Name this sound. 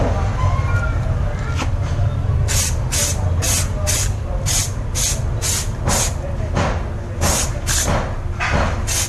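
spray can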